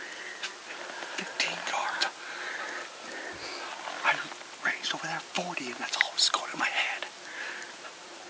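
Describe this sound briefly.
A man whispering in short bursts, with pauses between.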